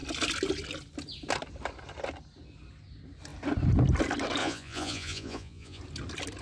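Muddy water sloshing and splashing in a plastic tub as small plastic toy cars are dunked and swished in it by hand, with a low thump about three and a half seconds in.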